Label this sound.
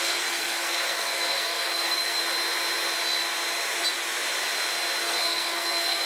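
CNC router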